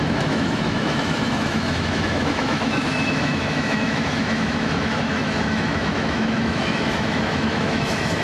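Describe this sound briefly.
Long intermodal freight train of double-stack well cars rolling past close by: a steady, loud rumble and clatter of steel wheels on rail, with occasional thin high squeals.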